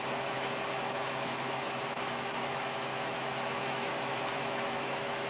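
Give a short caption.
Steady roar of jet engines and rushing air on a KC-135Q tanker's flight deck in flight, with a thin high whine held throughout.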